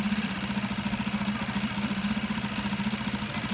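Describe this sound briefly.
Small Honda four-stroke outboard motor running steadily at an even speed.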